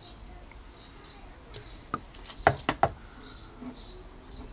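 Small birds chirping over and over in the background, with a few sharp clicks about halfway through as the aluminium spacer bar from a double-glazing unit is handled over a foil tray.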